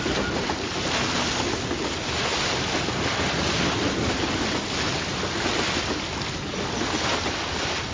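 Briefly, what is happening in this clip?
Rushing, surging noise like surf washing in and out.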